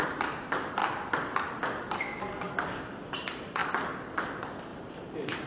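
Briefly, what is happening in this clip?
Table tennis ball hit back and forth between paddles and bouncing on the table in a long rally.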